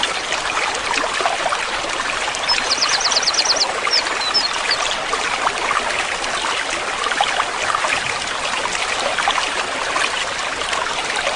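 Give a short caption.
A brook running over stones: a steady, even burble and trickle of flowing water.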